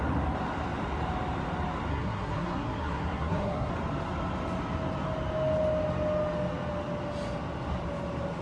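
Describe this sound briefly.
Cabin running noise of a Hokuso Railway 7500 series train on the rails.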